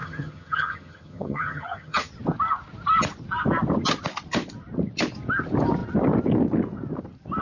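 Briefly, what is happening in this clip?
Snow geese calling: many short, high honks repeating and overlapping.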